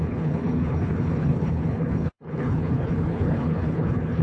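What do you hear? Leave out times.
Airliner cabin noise at cruise: a steady, loud rush of engines and airflow with a low hum.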